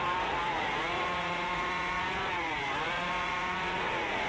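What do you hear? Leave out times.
Two-stroke chainsaw running at full throttle while ripping lengthwise through a log.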